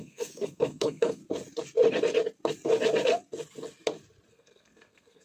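Metal spatula scraping and stirring thick curry paste around a steel wok, in quick repeated strokes that stop about three and a half seconds in.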